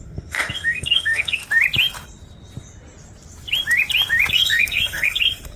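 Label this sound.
toy bird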